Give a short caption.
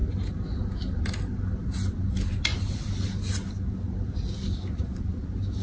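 Hands handling a small object, giving light rubbing and rustling with several short sharp clicks spread through, over a steady low hum.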